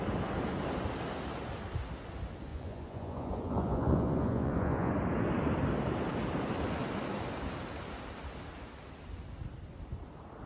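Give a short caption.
Sea waves breaking and surf washing up and back over a sandy beach, swelling and ebbing in slow surges.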